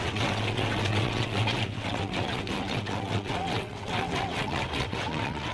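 Wet, soapy clothes being scrubbed and rubbed together by hand in a laundry sink: a continuous rough swishing made of quick repeated strokes, over a steady low hum.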